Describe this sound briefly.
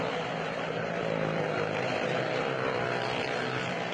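Car and motorcycle engines running as they circle the steep wall of a well-of-death arena: a steady engine drone whose pitch wavers slightly.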